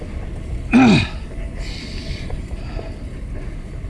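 Steady low wind rumble on the microphone from riding a fixed-gear bike, with one short, low vocal sound from the rider about a second in, dropping in pitch.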